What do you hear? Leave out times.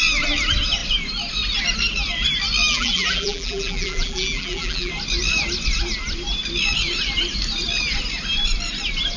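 Many small birds chirping and calling at once in a dense, continuous chorus over a low rumble.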